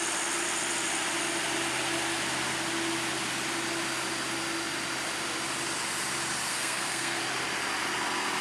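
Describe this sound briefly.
Heavy diesel trucks, among them an Isuzu Giga bulk-cement tanker, running under load up a steep climb: a steady engine drone with road noise.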